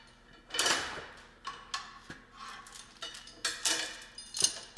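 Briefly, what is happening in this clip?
Metal parts and tools clanking and clinking against each other as they are handled at a stripped tractor chassis. The knocks come irregularly.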